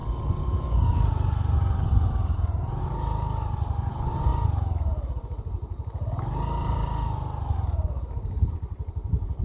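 Wind buffeting the microphone as a low, uneven rumble, while a small engine runs some way off, its whine rising and falling in pitch several times.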